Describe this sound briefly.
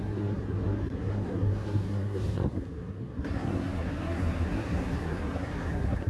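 Road vehicle's engine running with a steady low hum and road noise while driving, heard from inside the vehicle.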